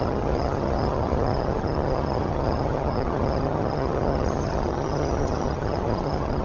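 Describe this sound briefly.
Crickets chirping in a steady, even pulse over a constant low rush of distant road traffic, with a few brief low bumps.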